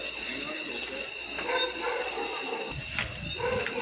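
Steady high-pitched insect chirring, like crickets, with faint voices in the background from about halfway in.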